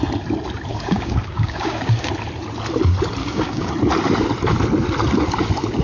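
Water splashing and sloshing as children doggy-paddle and kick in shallow water: an irregular patter of small splashes that grows louder about halfway through.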